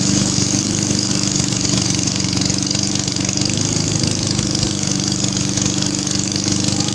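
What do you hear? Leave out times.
Small river boat's engine running steadily at speed, a continuous even drone with a steady hiss over it.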